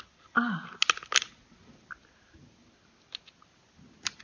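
Cooked lobster tail shell being bitten and pulled apart: scattered sharp clicks and cracks, loudest about a second in, with faint chewing between them.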